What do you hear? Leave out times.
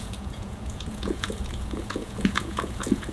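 Silicone spatula folding thick cake batter in a glass bowl: wet squishing and sticky smacks of the batter, with scattered sharp clicks.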